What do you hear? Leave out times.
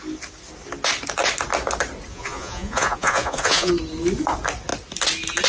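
A hairbrush being worked through a toddler's thick, tightly curled hair to detangle it.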